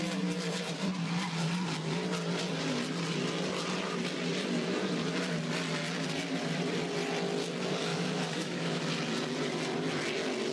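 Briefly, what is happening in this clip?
Several vintage unlimited hydroplanes racing at speed, their V-12 aircraft piston engines making a continuous loud drone.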